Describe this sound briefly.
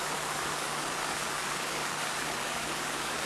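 High-pressure water jets from a wheeled rotating undercarriage washer (Mosmatic Hurricane) spraying hard against a car's underside and the pavement: a loud, steady hiss with a pump or motor running beneath. The tone changes abruptly several times.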